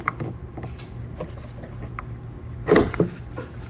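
Plastic battery-cable plug on an EcoFlow Delta Pro Ultra being unlatched with its release button and worked out of its port: light plastic clicks and creaks, with one sharp click about two and a half seconds in.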